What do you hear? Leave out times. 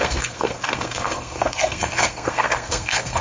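Close-miked eating: a person chewing and biting into food, with irregular crunches and clicks all the way through.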